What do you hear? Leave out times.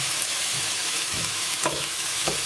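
Rice and tuna sizzling in a non-stick frying pan, a steady hiss.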